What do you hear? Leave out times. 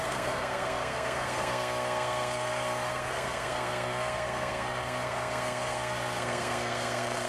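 The two-stroke Detroit Diesel 4-71 engine of a Bucyrus-Erie 20-H excavator running steadily under load as it digs sand and swings to load a dump truck, a deep drone with a high whine over it that wavers slightly in pitch.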